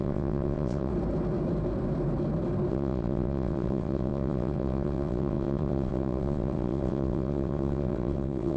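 Steady cabin noise of a Boeing 737-800 during its descent: the even hum of its CFM56 engines over the rush of air past the fuselage.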